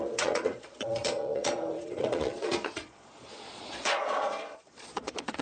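Hammer blows knocking an old extractor fan vent cover off a timber weatherboard wall. There are about five hard strikes, each with a brief ringing tone after it, and then a run of quick light taps near the end.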